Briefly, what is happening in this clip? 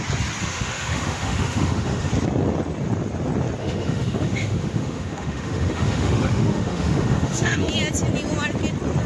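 Wind buffeting the microphone of a phone filming from a moving vehicle on a city road, with traffic noise underneath.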